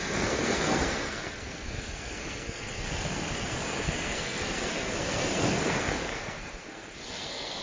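Small waves breaking and washing up a sandy beach, swelling twice, about half a second in and again about five and a half seconds in.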